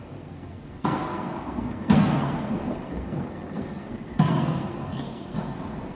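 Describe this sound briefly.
Wallyball rally: a volleyball struck by hands and rebounding off the walls of an enclosed racquetball court, ringing with echo. Three sharp hits.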